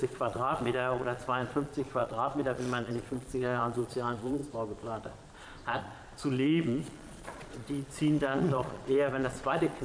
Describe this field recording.
Erdgeschoss Frappant, Große Bergstraße, Hamburg